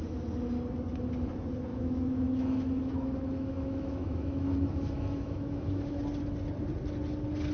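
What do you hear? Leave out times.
Shanghai Maglev train heard from inside the carriage as it accelerates: an electric hum that climbs slowly and steadily in pitch as the train gathers speed, over a constant low rumble.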